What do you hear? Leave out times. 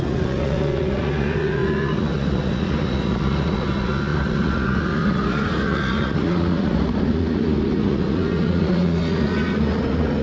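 Superbike engine running under way, its revs climbing in several long pulls.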